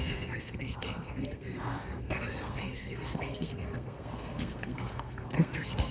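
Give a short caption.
Soft, breathy whispering close to the microphone.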